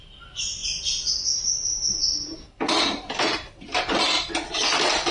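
A thin, high whistle-like tone for about two seconds, then five or six short crinkling bursts as the plastic casing is peeled off a sausage by hand.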